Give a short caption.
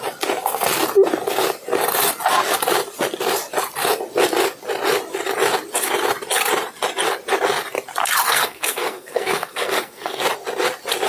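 Close-miked crunching and chewing of shaved ice.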